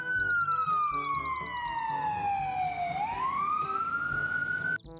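Ambulance siren wailing: a slow fall in pitch over about three seconds, then rising again, before it cuts off suddenly near the end.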